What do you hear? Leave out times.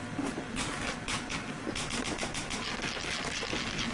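A kitten pawing and nosing at crumpled paper and a plastic bag: a run of sharp crinkling and scratching crackles.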